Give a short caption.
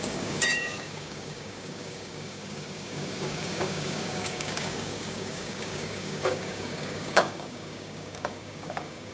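Cut potatoes frying in hot oil in a metal pot: a steady sizzle, with a few sharp clinks of a metal spatula against the pot in the first part.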